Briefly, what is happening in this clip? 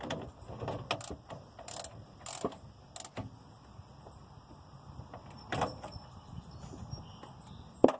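Irregular clicks, clunks and short scrapes of hand tools and metal parts being handled.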